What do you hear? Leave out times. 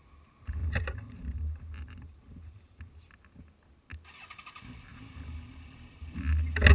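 A few knocks and rustles.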